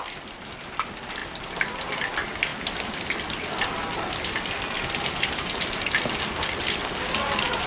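Battered banana pieces frying in hot oil in an aluminium wok: a steady crackling sizzle that dips briefly about half a second in, then slowly grows louder.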